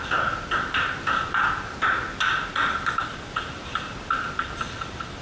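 Table tennis rally: a ping-pong ball clicking off paddles and the table, about three quick hits a second. The hits stop shortly before the end.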